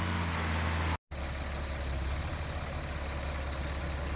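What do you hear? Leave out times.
Caterpillar 3126 7.2-litre inline-six turbo diesel of a dump truck idling steadily.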